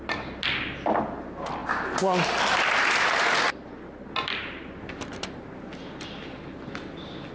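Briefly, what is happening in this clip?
Snooker balls clicking sharply a few times.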